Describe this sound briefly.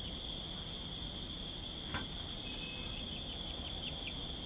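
Crickets chirring in a steady, continuous high-pitched chorus that does not let up.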